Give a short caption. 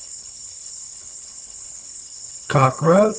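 Steady high-pitched chirring of insects running without a break as a background track.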